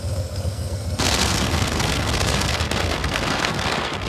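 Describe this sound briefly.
Harley-Davidson Breakout's V-twin engine running with a steady low rumble as the bike is ridden.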